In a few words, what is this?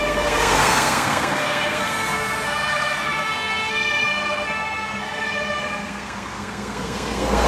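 siren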